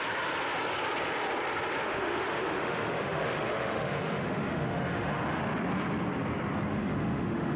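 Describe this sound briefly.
A formation of nine Aermacchi MB-339 PAN jet trainers flying past, their Rolls-Royce Viper turbojets making a loud, steady roar.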